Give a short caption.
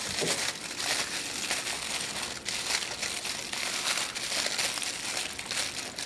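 Aluminium foil crinkling and rustling as hands fold and crimp the edges of a foil packet shut: an ongoing crackly rustle with a few short pauses.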